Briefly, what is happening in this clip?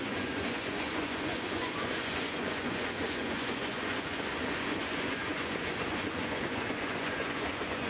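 Freight train cars rolling past at close range, a steady loud rumble with steel wheels clicking over the rail joints.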